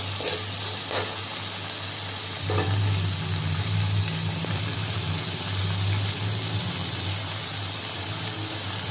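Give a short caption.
Chopped tomato and onion sizzling in hot oil in a steel pan while a steel spoon stirs and scrapes against the pan.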